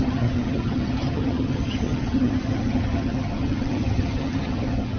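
Steady low rumble with a constant hum from a running machine, unchanging throughout.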